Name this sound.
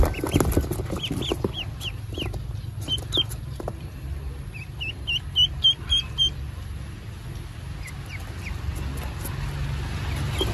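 duckling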